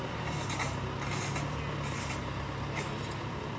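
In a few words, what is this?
gravel scraping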